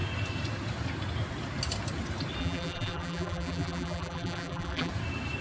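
Hot oil sizzling steadily as chicken cutlets deep-fry in a pan. Two short clusters of sharp clicks come about one and a half seconds in and near the end, and a few short high beeps sound in between.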